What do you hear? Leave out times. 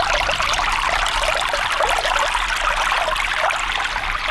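Shallow water trickling and splashing over a muddy bank into a pond.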